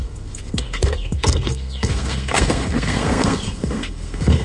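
Scattered knocks and clicks with some rustling as things are handled inside a car, the loudest knock a little over half a second in. A faint steady low hum runs beneath.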